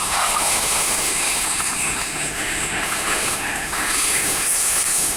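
Pond water trickling and dripping out of a woven bamboo fishing basket as it is lifted from shallow water, with light splashing from wading. A few louder short splashes or rustles come near the end.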